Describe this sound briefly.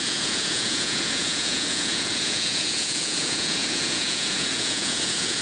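Air-ambulance helicopter's turbine engine running: a steady high whine over a constant rushing noise.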